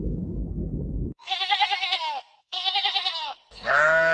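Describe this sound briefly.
A run of different animal calls cut one after another.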